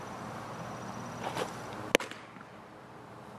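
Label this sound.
catcher's mitt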